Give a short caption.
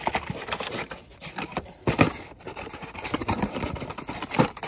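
A small cardboard box holding loose plastic LEGO minifigure parts being handled: irregular scraping and scratching of cardboard with short, sharp clicks.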